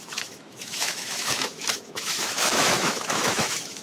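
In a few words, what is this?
straw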